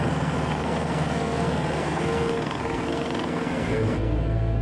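JCB compact track loader running under load as it pushes dirt, its engine noise steady with a thin whine over it. About four seconds in the sound shifts to a deeper, lower engine note.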